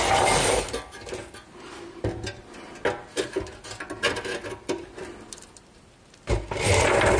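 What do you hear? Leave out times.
A screwdriver prying and scraping at drilled-out rivets in the rusty pressed-steel dump bed of a Mighty Tonka toy dump truck, giving irregular metal clicks, taps and scrapes.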